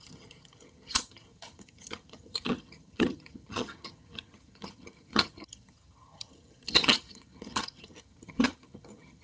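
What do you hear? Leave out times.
Close-miked eating of chocolate-coated ice cream KitKat bars: irregular crisp crunches as the coating and wafer are bitten, with wet chewing in between, over a faint steady low hum.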